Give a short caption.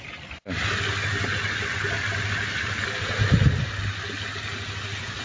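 Fish-feed pellets scattered by hand onto a pond, giving a steady hiss of pellets striking the water, over the steady hum of an engine.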